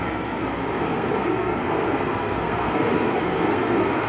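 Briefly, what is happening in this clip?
Jet airliner engines: a steady rushing roar that slowly grows louder.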